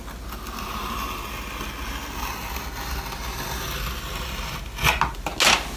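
Craft knife blade drawn through a soft clay slab along a ruler, a faint steady scrape lasting a few seconds. Then come a few sharp knocks near the end, the loudest just before it ends.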